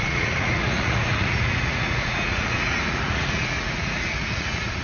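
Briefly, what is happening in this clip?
Steady outdoor ambience dominated by a continuous traffic rumble, with no distinct events.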